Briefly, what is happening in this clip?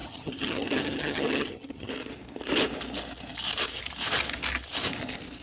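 Close-miked biting and chewing of mouthfuls of crushed ice: a dense, continuous run of sharp crunches and crackles.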